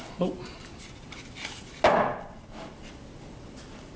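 A plywood board knocked down against the wooden fence and base of a table-saw crosscut sled: one sharp wooden knock about two seconds in, with faint handling sounds around it, as the test board is checked for square.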